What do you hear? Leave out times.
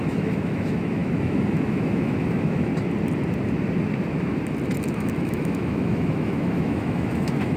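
Steady in-flight cabin noise inside a Boeing 777-300ER: an even low rumble of engines and airflow.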